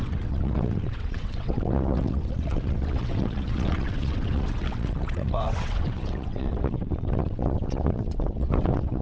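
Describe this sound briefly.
Wind buffeting the microphone in a steady low rumble, with water sloshing and splashing as feet wade through shallow seawater.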